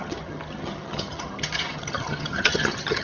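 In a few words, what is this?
pouring liquid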